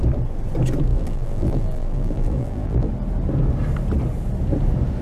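Car moving slowly on wet pavement in heavy rain, heard from inside the cabin: a steady low rumble of engine, tyres and rain on the car.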